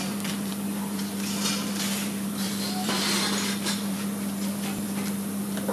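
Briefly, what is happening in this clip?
Paper rustling and scattered small clicks and knocks of hand handling, over a steady low electric hum.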